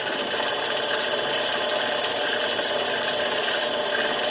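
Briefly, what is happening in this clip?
Small benchtop metal lathe spinning a titanium ring while a handheld rotary tool sands its surface.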